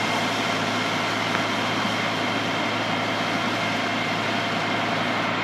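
Fire engine's engine and pump running steadily as a constant low drone, under an even hiss of a fire hose spraying water onto a burning car.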